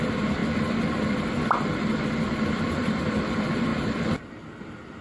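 Electric food steamer running, a steady hiss and hum of water boiling under the lid, with one sharp rising plop like a water drop about one and a half seconds in. The steaming sound cuts off suddenly near the end, leaving a much quieter background.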